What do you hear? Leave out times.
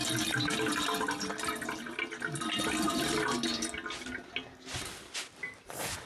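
Water poured from a metal jug over a person's hands into a metal basin, splashing, with clinks of metal.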